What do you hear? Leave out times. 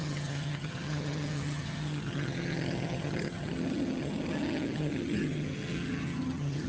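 Motorcycle engines riding on ice. The engine note rises and falls again and again as the riders open up and back off.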